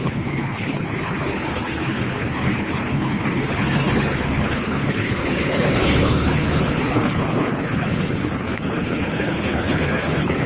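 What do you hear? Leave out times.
Road traffic passing close by: a steady wash of car and motorbike engines and tyre noise.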